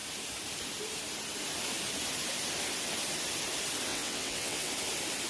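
Steady hiss of running water from a shallow stream, a little louder from about one and a half seconds in.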